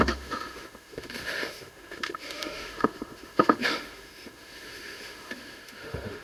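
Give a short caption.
A person crawling through a tight rock passage: caving oversuit and gear scraping and rustling against stone, with scattered knocks and clicks on rock.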